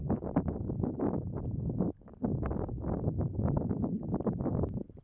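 Wind buffeting the microphone in rough, crackling gusts. It drops out briefly a little before two and a half seconds in and dies away shortly before the end.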